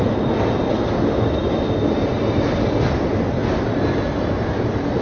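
Passenger train running steadily across a rail-cum-road bridge, heard from on board: an even rumble of wheels and coaches.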